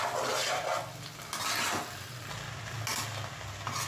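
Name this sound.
spatula stirring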